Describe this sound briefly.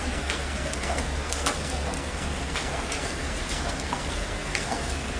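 Steady rain falling.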